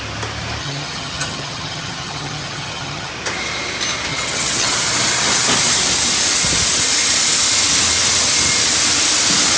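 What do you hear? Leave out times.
Mark VII Merchandiser in-bay automatic car wash starting its spray: a low machine hum.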